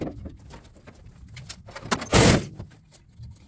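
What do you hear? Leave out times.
A power tool cutting into the truck's sheet-metal roof in short bursts, four in all.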